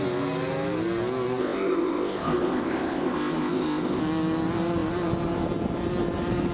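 Two-stroke moped engine racing at high revs. Its pitch climbs, dips briefly about two seconds in, then rises again and holds steady and high.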